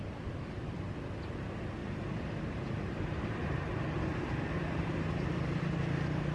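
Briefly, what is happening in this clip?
Jet engines of a twin-engine airliner rolling toward the listener after landing, a steady rumble and hum that grows louder as it comes closer.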